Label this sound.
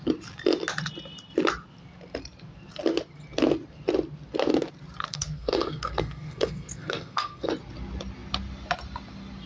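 clay shards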